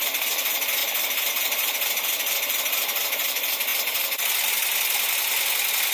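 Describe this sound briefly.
PM Research No. 7 model steam engine running steadily on steam: a fast, even patter of exhaust beats and light mechanical rattle over a continuous hiss of steam.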